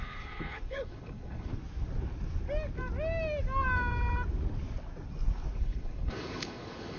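Heavy low rumble of wind on the microphone and water under a boat on open water, with a person's high, drawn-out vocal calls twice over it. The rumble cuts off abruptly about six and a half seconds in, leaving a quieter hiss and a single click.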